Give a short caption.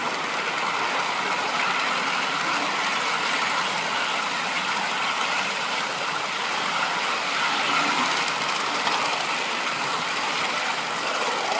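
3½-inch gauge live-steam model of a BR Standard Class 9F 2-10-0 running along its track, a steady mix of steam exhaust and small wheels on rail.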